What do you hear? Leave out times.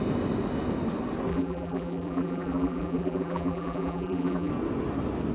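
Tram approaching and passing close through a curved track junction. Its running gear gives a steady rumble under several held high tones, from motor whine and wheel squeal on the curve.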